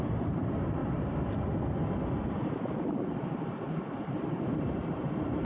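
Steady road and wind noise inside a Hyundai Sonata's cabin, cruising at about 80 mph on cruise control.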